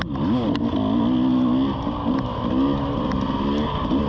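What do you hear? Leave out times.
Dirt bike engine under riding, its pitch repeatedly rising and falling as the throttle is opened and closed along a rough trail. A few sharp knocks cut through now and then.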